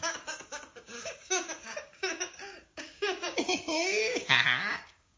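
Young boy laughing, a run of repeated high-pitched laughing bursts that stops about five seconds in.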